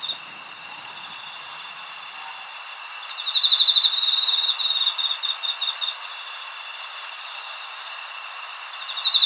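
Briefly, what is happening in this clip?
Crickets singing.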